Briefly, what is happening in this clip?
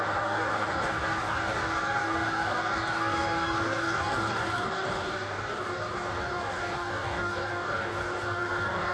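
Benelli Leoncino 250's single-cylinder engine running steadily at cruising speed, heard from the handlebars with road and wind noise.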